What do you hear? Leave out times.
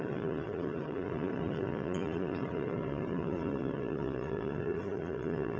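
An electric commuter train running fast, heard from inside the carriage: a steady rumble of wheels on rail with a constant hum.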